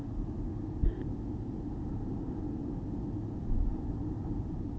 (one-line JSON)
{"title": "Severn Beach Mud 05", "description": "Recording of mud near the Severn Suspension Bridge during a windy night.", "latitude": "51.57", "longitude": "-2.67", "altitude": "4", "timezone": "Europe/Berlin"}